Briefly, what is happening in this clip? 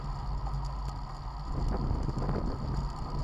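Wind buffeting the microphone of an action camera on a road bike moving at about 31 km/h, a loud and steady rushing that is heaviest in the low end. Road and tyre noise from the riding is mixed in.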